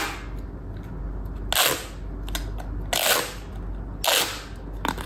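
Corrugated plastic pop tubes popping as hands work a pop-tube robot toy's legs. There are four loud, short popping zips a second or so apart, each sliding down in pitch, and a smaller one near the end.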